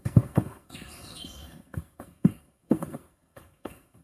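Irregular soft knocks and rustles close by, with a small bird chirping a few short falling notes about a second in.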